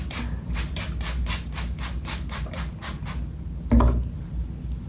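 Plastic trigger spray bottle being pumped rapidly, about four short hissing squirts a second, misting water onto hair to get it really wet; the spraying stops about three seconds in.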